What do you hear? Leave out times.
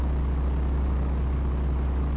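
Steady, loud, deep motor drone with a strong low hum and no change in pitch.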